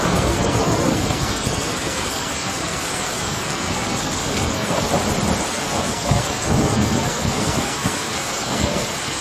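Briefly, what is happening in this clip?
Steady rain with rolls of thunder.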